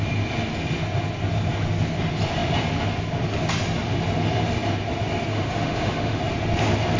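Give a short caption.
Subway train running, a steady rumble with a held tone, played as part of the performance's soundscape.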